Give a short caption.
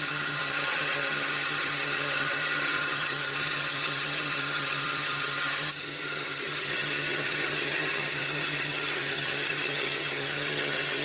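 Bench grinder running with a wire wheel while a steel part is held against it to strip flash rust.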